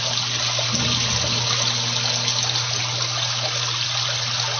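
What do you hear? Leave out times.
Vintage Frigidaire top-loading washing machine filling, water rushing into the tub in a steady hiss.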